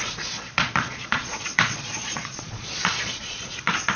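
Chalk writing on a blackboard: a string of irregular sharp taps with light scratching between them as letters are formed.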